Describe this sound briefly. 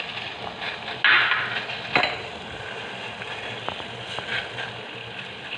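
Scattered clinks of a spoon and small bowls against a stainless-steel pot as seeds and spices are tipped into boiling water, about eight in all, over a faint steady hiss.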